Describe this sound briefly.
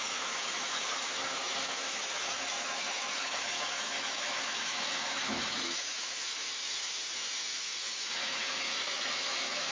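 Xilix Spectrum waterjet cake cutter's high-pressure water jet hissing steadily as it cuts through a layered sheet cake, over a steady low hum.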